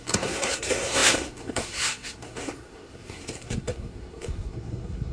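Metallic clattering and scraping as a scooter's rear wheel is worked off its axle, with many sharp clicks, loudest about a second in. Low rumbling knocks follow.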